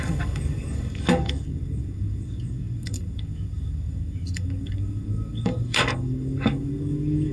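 A few sharp metallic clicks as a steel rod is fitted into the key hole of a drill's keyed chuck and used to turn it in place of a chuck key: one about half a second in, then three close together near the end, the middle one loudest. A steady low hum runs underneath.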